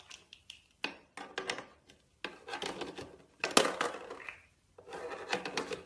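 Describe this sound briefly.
Plastic shape-sorter blocks clacking and knocking against the toy's plastic lid and dropping through its holes as a green parrot works them in with its beak. The clicks and clacks come in irregular clusters.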